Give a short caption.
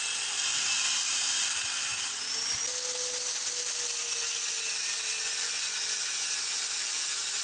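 Angle grinder cutting metal to remove an old caster wheel from a steel rack.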